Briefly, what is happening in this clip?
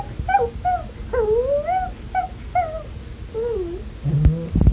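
Miniature Pinscher whining in a string of short, high calls that bend up and down in pitch.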